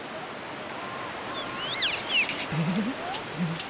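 Steady wash of sea surf, with a small bird chirping in short, sharp, high calls from about one and a half seconds in and again near the end.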